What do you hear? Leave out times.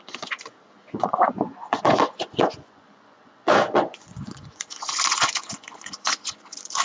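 Cardboard trading-card boxes and packs handled on a table, giving scattered knocks and taps.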